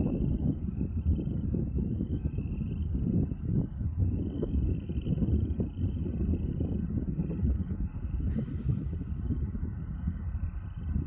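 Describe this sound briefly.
Diesel locomotive of a slow freight train running toward the listener, a heavy low rumble of its engine and train throughout.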